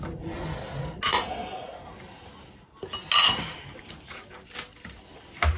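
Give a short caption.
Kitchenware knocking and clinking: a spoon and bowl and a dark baking tray knock together as spice-coated fish is turned over in the tray.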